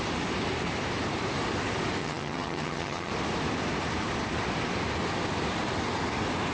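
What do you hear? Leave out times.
Steady rushing noise of flowing water.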